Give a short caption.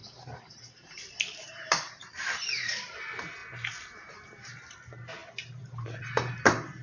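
Fingers mixing rice and fish curry on a steel plate, making scattered wet squishes and sharp clicks against the metal.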